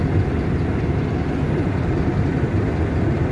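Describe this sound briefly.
A moving road vehicle heard from inside its cabin: a steady low engine and road rumble with no breaks.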